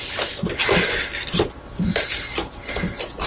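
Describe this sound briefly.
Cardboard and plastic toy packaging rustling and crinkling, with many irregular clicks and scrapes, as a stubborn action-figure box is worked open by hand.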